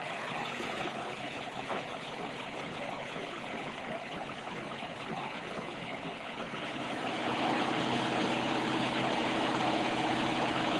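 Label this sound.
car engine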